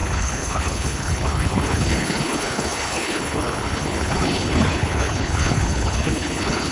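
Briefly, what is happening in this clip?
Freight train's loaded flat wagons rolling past close by: a steady rumble of steel wheels on rail.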